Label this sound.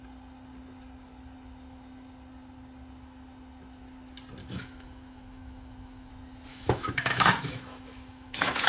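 tools and parts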